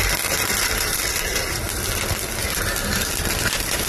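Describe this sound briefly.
Potassium permanganate mixed with antifreeze (glycol) catches fire.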